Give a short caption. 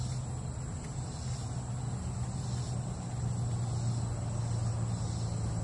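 Steady high-pitched insect chirring with a low hum underneath.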